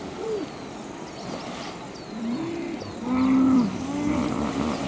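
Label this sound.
large animal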